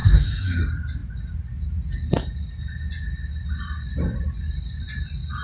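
Crickets chirring steadily in a high, even drone, with a single sharp click a little over two seconds in.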